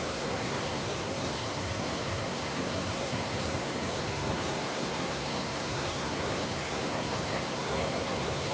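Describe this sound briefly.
Waterfall.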